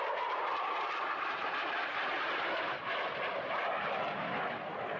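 F-16 fighter jet's engine noise, loud and steady as the jet passes close and then climbs away, easing off slightly near the end.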